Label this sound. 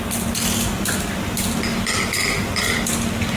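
clicks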